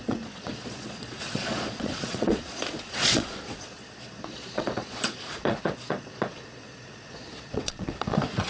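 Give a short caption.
Kittens playing and chasing: paws scampering and scuffling on a rug and floor, with scattered light knocks and a few sharp clicks.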